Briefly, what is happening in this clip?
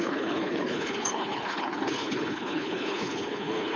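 John Deere 5103S tractor's three-cylinder diesel engine running steadily under load while it pulls a tine cultivator through the soil.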